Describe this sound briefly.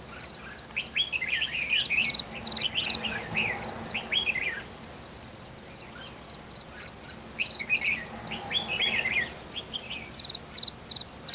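Red-whiskered bulbuls singing.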